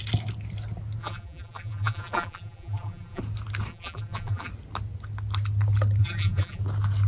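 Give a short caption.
A cat eating from a wooden tray, crunching and chewing its food with many small clicks of teeth and tongue. A low steady hum runs underneath.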